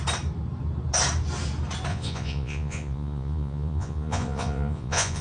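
Scattered clicks and clinks of small hard objects being sorted through: rummaging among cake-decorating piping tips. A steady low hum runs underneath.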